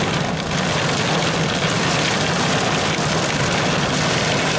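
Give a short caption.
Heavy rain pelting a car's roof and windows, heard from inside the cabin, with a steady low hum from the car's idling engine underneath.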